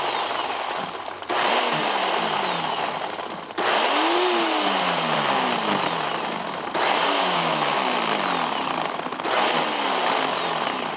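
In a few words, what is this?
chainsaw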